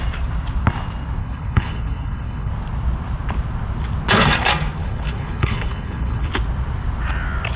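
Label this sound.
basketball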